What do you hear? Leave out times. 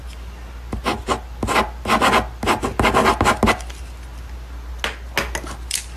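Ballpoint pen writing on paper in bursts of quick, scratchy strokes and ticks, separated by short pauses, over a steady low hum.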